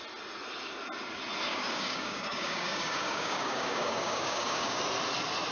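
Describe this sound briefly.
Airbus A320-family airliner on landing approach with gear down.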